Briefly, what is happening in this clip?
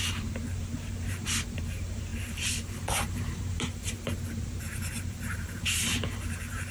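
Apple Pencil tip on an iPad Pro's glass screen while drawing: faint scattered taps as the tip touches down and a few short scratchy strokes, over a low steady hum.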